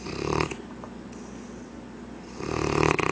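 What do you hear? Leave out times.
Mastiff snoring in deep sleep.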